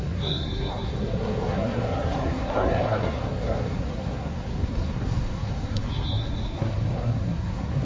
Pollock Theater, Isla Vista, CA, USA - Pollock Theater Lawn
This is a recording from the lawn outside of Pollock Theater while water polo practice and classes are going on.
California, USA, 16 October 2019, 11:20